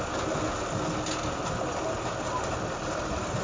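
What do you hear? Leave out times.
Tractor-drawn potato harvester at work: the tractor engine runs steadily under the clatter of the harvester's chains and webs.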